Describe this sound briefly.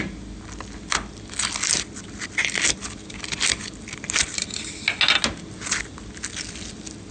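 Hands peeling clay out of a plastic butterfly mold and pulling apart glitter slime.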